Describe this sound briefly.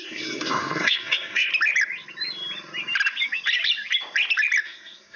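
Many caged birds in an aviary chirping and calling together: a dense, overlapping chorus of quick high chirps and trills, with a couple of brief lulls.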